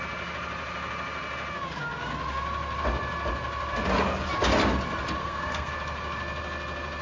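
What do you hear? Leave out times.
Front-load garbage truck with a carry can.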